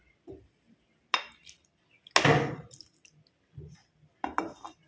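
A few short knocks and clinks, the loudest about two and a half seconds in with a brief rattle trailing after it.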